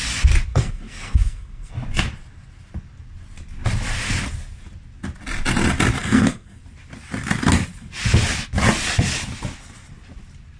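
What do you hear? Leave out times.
Cardboard box being opened by hand: packing tape slit and torn, cardboard flaps scraping and bumping, in irregular bursts with short pauses.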